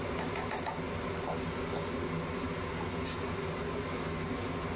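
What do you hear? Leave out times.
Sliced onions sizzling gently in hot mustard oil in a kadhai, with a few fine crackles, over a steady low hum.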